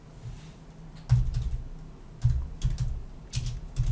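Typing on a computer keyboard: quiet for about a second, then quick runs of several keystrokes each.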